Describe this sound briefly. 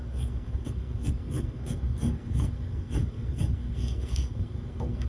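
Pencil sketching on paper: faint, irregular short scratching strokes over a low steady hum.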